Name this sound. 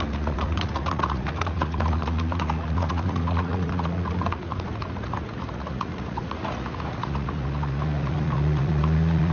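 horse hooves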